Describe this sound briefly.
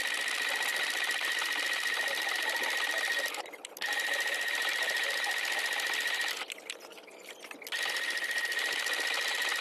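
Brother sewing machine stitching patchwork fabric: a steady motor whine under rapid needle ticking.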